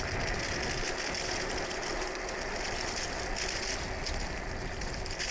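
An iScooter iX4 electric scooter riding along a leaf-strewn path: wind rushing over the microphone and tyre rumble, with a faint steady whine from its 500-watt motor and small scattered clicks and crackles.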